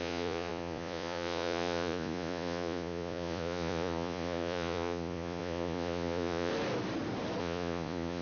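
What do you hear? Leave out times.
Dirt super late model race cars' V8 engines running hard in a pack, their notes rising and falling as they go through the turns.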